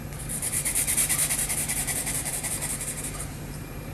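Pencil scratching on sketchpad paper in a rapid run of short back-and-forth strokes, drawing small lines and shading. The strokes thin out near the end.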